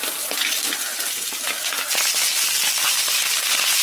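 Leftover rice frying in a hot wok: scattered crackles, then a sudden loud sizzle about two seconds in as more rice lands in the hot oil.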